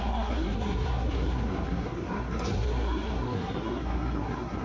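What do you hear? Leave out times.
Tokyu 5050-series commuter car standing at a platform.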